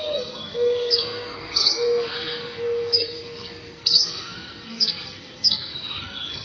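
Birds chirping: sharp, high chirps about once a second over a steady low tone.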